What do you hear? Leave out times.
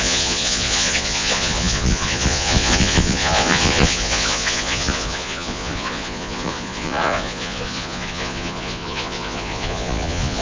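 Small waterfall on a jungle stream.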